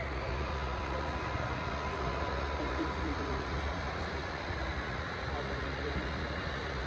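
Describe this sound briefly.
Background chatter of a crowded exhibition hall, with HO-scale model trains running on a club layout.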